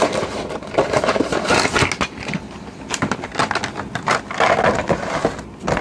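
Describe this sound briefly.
Clear plastic packaging of a Pokémon Mythical Collection box being handled and pried open.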